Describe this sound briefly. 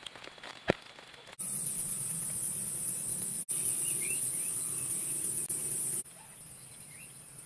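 Forest ambience.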